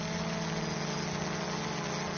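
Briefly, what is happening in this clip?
Hubsan H109S quadcopter's motors and propellers running steadily in flight, picked up by its own onboard camera: a loud, constant hum with a high hiss above it.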